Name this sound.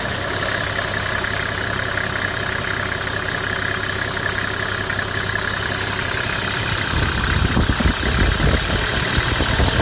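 diesel engine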